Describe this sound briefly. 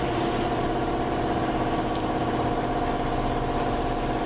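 A motor running steadily, holding one even pitch.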